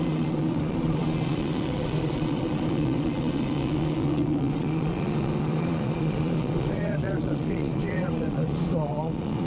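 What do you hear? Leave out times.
Circular sawmill running with a steady low drone, its large circular blade sawing a white pine log. The sound turns harsher and brighter in several stretches while the blade is in the wood.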